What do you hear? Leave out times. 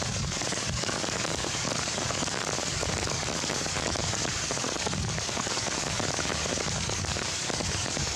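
Steady rain falling on forest leaves, an even, unbroken hiss.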